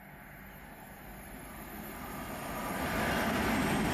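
Virgin Voyager diesel train approaching fast through the station, its rail and engine noise growing steadily louder and becoming loud near the end as it nears.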